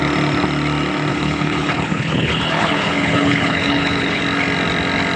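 Motorcycle engine running at a steady road speed, heard from the rider's seat, with a brief change in its note about two seconds in.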